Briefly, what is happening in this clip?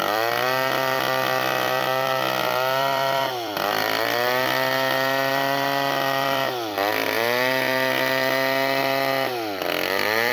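Two-stroke chainsaw ripping a log lengthwise, running at high revs under load.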